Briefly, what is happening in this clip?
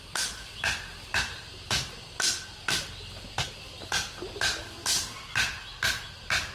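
Wooden club pounding the tops of bamboo fence stakes to drive them into the ground.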